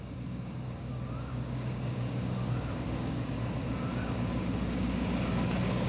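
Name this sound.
freight train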